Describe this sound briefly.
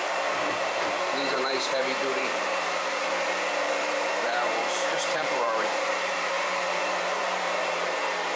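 Small electric self-priming transfer pump running with a steady hum, pumping heating oil out of an old oil tank through a hose into barrels.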